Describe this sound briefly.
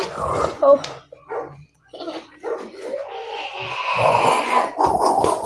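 A person's voice making wordless play noises and calls in bursts, with a few sharp knocks among them.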